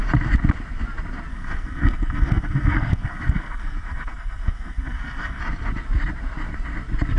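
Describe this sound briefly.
Wind and handling noise on a GoPro camera mounted on a walking dog's harness.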